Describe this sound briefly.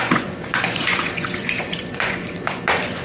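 A hand mixing wet shrimp ceviche in a plastic bowl: irregular squishes and clicks as the juicy shrimp and chopped vegetables are turned over.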